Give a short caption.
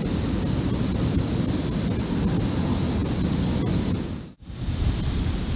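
A dense chorus of insects trilling steadily in a high band, with faint low noise beneath.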